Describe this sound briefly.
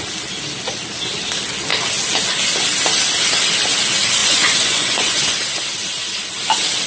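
Pork, onion and tomato sizzling in a non-stick wok as a wooden spatula stirs them, with light scattered taps and scrapes of the spatula on the pan.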